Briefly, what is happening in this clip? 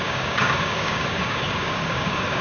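Scattered clinks and taps of a spoon on aluminium cooking pots, about six in all.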